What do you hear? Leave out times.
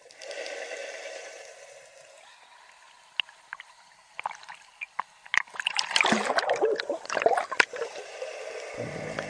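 Sea water heard through a camera held at and under the surface: a muffled underwater hush with scattered sharp clicks.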